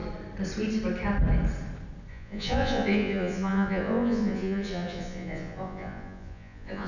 Bygdeå. Kyrka (church)
Bygdea Kyrka visit. Doors, entry, CD-guide tour with varying quality of speakers as you walk down the centre aisle. Doors.